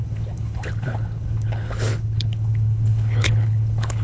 Nötö - Evening swim on Nötö
Going for a swim on the 21st of June 2021 just after 7pm just below the windmill on Nötö, in the Finnish archipelago.
21 June, 19:16